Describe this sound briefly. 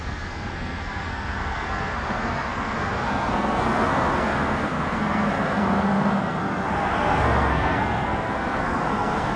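Road traffic.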